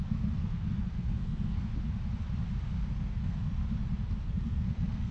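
Wind buffeting the microphone: a steady low rumble with a fainter hiss above it.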